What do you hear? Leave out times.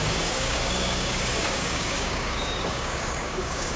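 Loud street commotion.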